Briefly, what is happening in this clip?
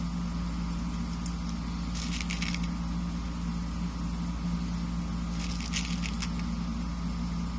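A steady low mechanical hum runs throughout.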